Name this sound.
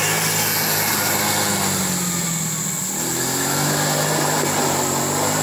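ATV engine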